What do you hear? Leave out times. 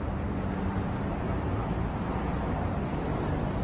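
City street traffic noise: a steady rumble of vehicles on the road, with a low hum underneath.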